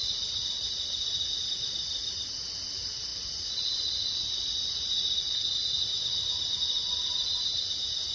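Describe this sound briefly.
Night chorus of crickets and other singing insects.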